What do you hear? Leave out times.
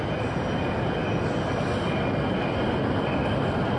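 A Shinkansen train pulling slowly into an underground station platform: a steady rumble that grows slightly louder as it rolls in.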